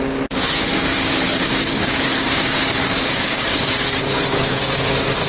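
Fire hose spraying a high-pressure jet of water: a loud, steady hiss. It starts abruptly just under half a second in, cutting off a steady machine hum.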